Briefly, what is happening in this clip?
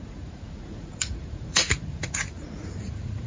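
Brass Yale padlock and its key being handled: a few scattered light clicks of metal on metal.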